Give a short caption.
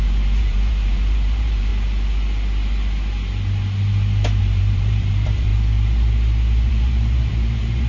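Steady low drone inside the cabin of a Boeing 777-300ER on the ground.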